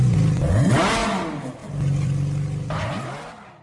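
Car engine revving: it starts suddenly, the pitch climbs steeply about a second in, holds steady, climbs again near the end and fades out.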